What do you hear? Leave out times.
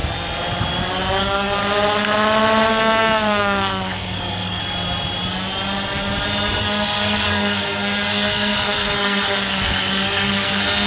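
Twin-engine radio-controlled model Cessna's motors and propellers running while it taxis, the pitch rising and falling several times as the throttle is worked.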